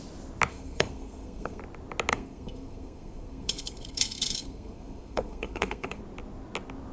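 Fingers tapping and handling a small flag-printed box with a wire handle: scattered light clicks and taps, with a denser scratchy clatter about three and a half to four and a half seconds in as the box and its lid are moved.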